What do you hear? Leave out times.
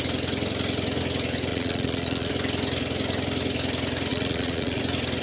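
Audi 2.0T turbocharged four-cylinder engine idling steadily at an even, unchanging speed.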